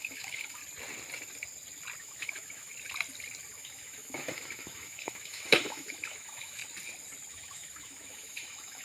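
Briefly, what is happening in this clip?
Muddy pond water sloshing and splashing as a person wades waist-deep and works two hand nets through it. Scattered splashes come and go.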